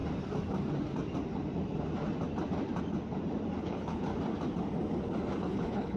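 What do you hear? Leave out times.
Rhaetian Railway electric locomotive pulling a train away.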